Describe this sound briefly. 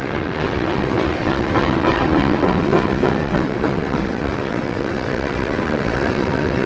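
Freight train of covered hopper cars rolling past, steel wheels clicking and clacking over the rail joints.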